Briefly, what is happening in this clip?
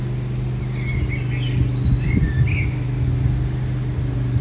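A steady low engine hum.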